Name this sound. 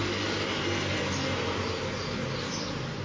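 bird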